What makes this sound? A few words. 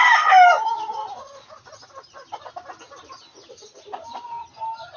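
chicken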